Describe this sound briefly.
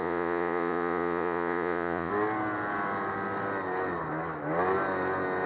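Snowmobile engine running under throttle.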